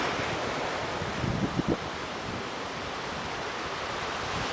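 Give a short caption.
Ocean surf breaking and washing up over a rocky cobble shore, its rush swelling and ebbing with each set of waves. Wind buffets the microphone.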